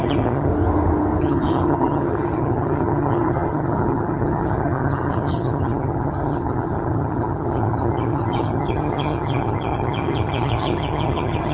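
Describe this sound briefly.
Several small songbirds chirping, with rapid trills of quickly repeated notes, over a steady low background rumble.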